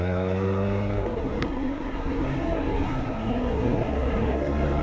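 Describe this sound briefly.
Yamaha R3's 321cc parallel-twin engine pulling away from a stop under acceleration.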